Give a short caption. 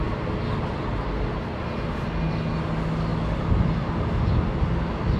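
Road traffic heard from above: a steady wash of cars and vans on the street, with a low engine hum that fades in and out.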